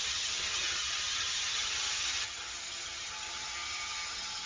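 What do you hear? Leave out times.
Angle grinder with an abrasive disc cutting through a steel circular saw blade: a continuous grinding with a whine that shifts in pitch as the disc bites.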